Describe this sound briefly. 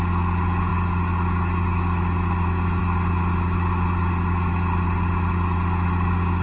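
MAN D2876 LF05 turbocharged inline six-cylinder diesel running on an engine dynamometer, loaded up from light load to near full power.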